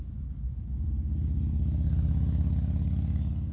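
Motorcycle riding past on a road, its engine note swelling to its loudest around the middle and easing off near the end.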